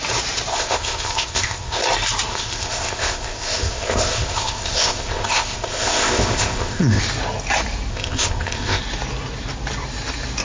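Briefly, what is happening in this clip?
A person chewing fish and chips close to the microphone: faint, irregular small clicks and crunches of biting and chewing.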